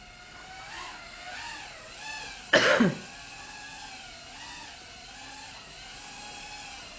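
Eachine Tyro89 toothpick FPV quadcopter on a 3S battery hovering, its small brushless motors and propellers whining, the pitch wavering up and down as the throttle is worked. About two and a half seconds in, a person coughs once, briefly and loudly.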